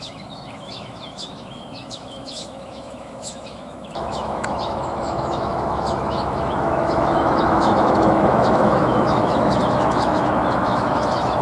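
Small birds chirping over a quiet background; about three and a half seconds in, a steady machine drone with a low hum starts suddenly, swells a little and holds, louder than the birds.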